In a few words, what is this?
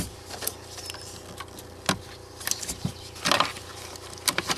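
fuse box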